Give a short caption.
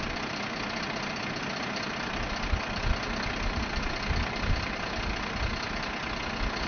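Aircraft refuelling truck's engine and fuel pump running steadily while fuelling a jet, with an uneven low rumble.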